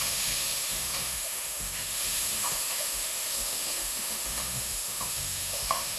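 Frozen shell-on prawns and diced potato sizzling in hot oil in a stainless steel pot as they brown, stirred with a spoon that scrapes and knocks against the pot a few times, one knock standing out about six seconds in.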